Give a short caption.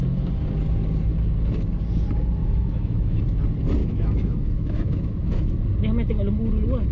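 Car engine running and road rumble heard inside the cabin as the car moves off.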